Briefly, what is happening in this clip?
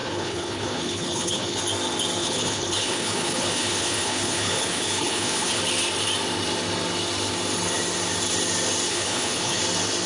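Pegas fine-cut bandsaw running with a thin blade and cutting curved jigsaw-puzzle lines through a squared block of wood. A steady motor hum sits under the hiss of the blade in the wood.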